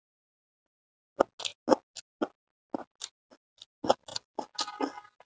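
Close-miked eating sounds of chicken biryani eaten by hand: a quick, uneven run of wet smacking clicks and pops from chewing and mouthfuls, starting about a second in, with a short denser cluster near the end.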